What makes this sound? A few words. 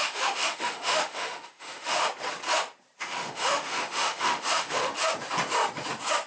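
handsaw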